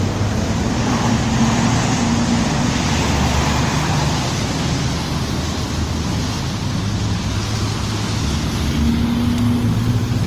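Steady city street traffic: cars driving past on a wet, slushy road, the tyres giving a continuous hiss over a low engine hum that swells twice as heavier vehicles go by.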